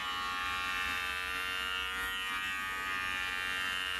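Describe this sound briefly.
Electric hair clippers buzzing steadily while shaving a head, the hum wavering a little in pitch.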